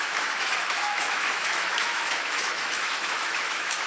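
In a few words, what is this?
applause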